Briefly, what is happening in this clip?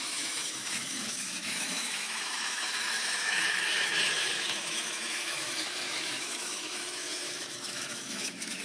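Wind-up Capsule Plarail E1 Series Max toy shinkansen running on plastic track: its clockwork motor and gears make a raspy whirr as the wheels rattle along the rails.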